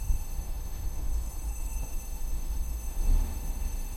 the sound made by a desk lamp with burned-out bulb